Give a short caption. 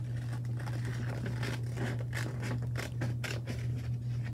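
Scissors cutting paper: a faint, irregular run of snips with the rustle of the paper sheet being turned. A steady low hum runs underneath.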